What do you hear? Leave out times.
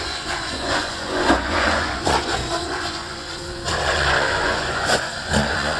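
Align T-Rex 700 radio-controlled helicopter in flight.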